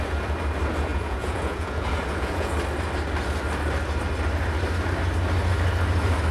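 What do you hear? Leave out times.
Freight train of tank cars rolling slowly past.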